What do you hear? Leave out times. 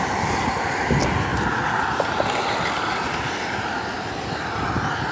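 Toy RC car's small electric motor whirring as it drives over asphalt, with wind rumbling on the microphone. The motor is running on a weakening battery: the owner thinks it is dying.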